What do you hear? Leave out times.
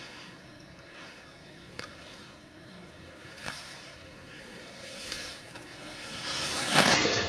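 Skis carving and scraping on hard-packed snow as a giant slalom skier passes close by.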